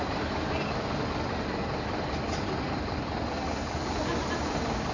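Alstom X'Trapolis Modular electric multiple unit at a station platform, with a steady running hum. There is a short sharp sound about two and a half seconds in, then a high hiss of air for nearly two seconds, like a pneumatic brake release.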